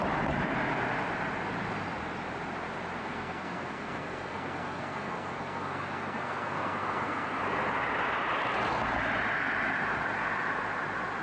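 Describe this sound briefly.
Road traffic crossing a bridge.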